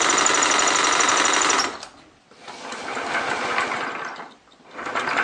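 A cordless drill runs with a steady whine, driving a wooden piston air engine that pumps air to a second wooden air engine; it cuts off about one and a half seconds in. Then a small wooden single-cylinder air engine clatters rapidly in two spells of about two seconds each, run by air blown by mouth into its inlet.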